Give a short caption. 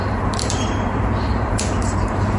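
Light, scattered clicks of fingers and nails against a glass jar and its lid while a label is pressed onto it, about five in all, over a steady low background hum.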